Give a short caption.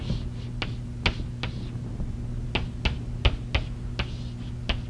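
Chalk tapping and scraping on a blackboard as lines and boxes are drawn: irregular sharp clicks, sometimes two or three in quick succession, with short bursts of scratchy hiss, over a steady low hum.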